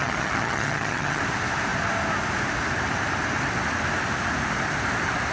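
Waterfall rushing over rock, a steady, unbroken hiss of falling water.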